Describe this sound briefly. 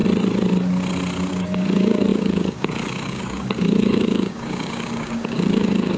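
Domestic cats purring.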